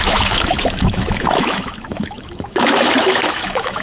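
Water splashing and sloshing around a snorkeler in fins, with a louder splash about three seconds in as he duck-dives under the surface.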